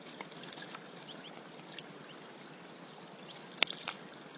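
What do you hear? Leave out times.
Water trickling steadily over a small rock waterfall into a shallow pond.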